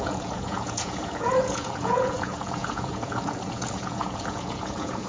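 Pot of yam and plantain porridge bubbling at a simmer, a steady soft bubbling, with a few small crinkles from a seasoning-cube wrapper being unwrapped.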